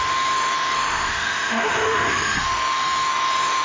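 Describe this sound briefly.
Bosch drill press running steadily with a constant high whine.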